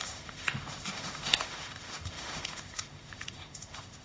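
A cocker spaniel eating a carrot on a hard floor: faint, scattered crunches and clicks.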